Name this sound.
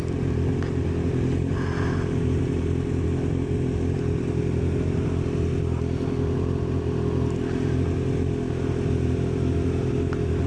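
motorcycle engine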